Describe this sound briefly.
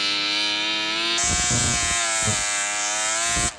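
Modified International Cub Cadet garden pulling tractor's engine running at high revs under load as it drags a weight-transfer sled.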